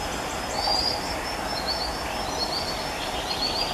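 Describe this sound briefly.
Common sandpiper giving repeated short, high, piercing calls in irregular runs, the alarm it raises near its hidden chicks, over a steady background hum.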